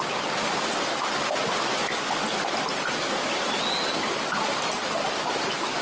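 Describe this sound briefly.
Water trickling and gurgling along a small irrigation channel, with scattered little plinks.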